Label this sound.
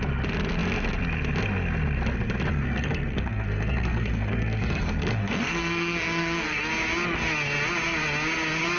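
vehicle engine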